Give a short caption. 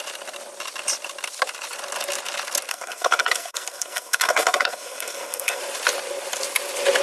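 Hands working electrical wire into an open metal breaker panel: irregular clicks, taps and rustles of wires and parts being handled.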